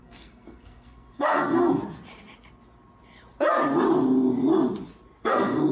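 Alaskan malamute puppy barking three times, the second bark drawn out for over a second with a wavering pitch.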